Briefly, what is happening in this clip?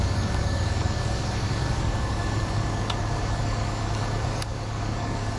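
2005 Saturn Ion's 2.2-litre four-cylinder engine idling steadily, running now that its injector fuse circuit is fed through a jumper. It has noticeable valve train noise, which the mechanic takes as a sign that it needs a timing chain.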